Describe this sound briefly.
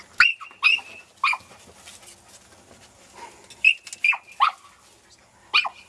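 A dog barking and yelping in quick runs of short, sharp, high calls, with short gaps between the runs.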